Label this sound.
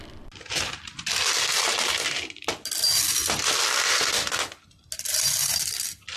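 candy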